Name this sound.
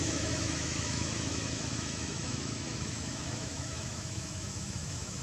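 ambient noise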